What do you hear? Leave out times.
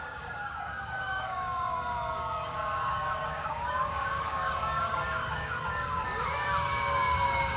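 Several emergency-vehicle sirens wailing at once, their tones overlapping as they rise and fall.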